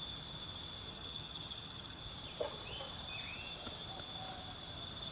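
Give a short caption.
A steady, high-pitched insect chorus drones without a break.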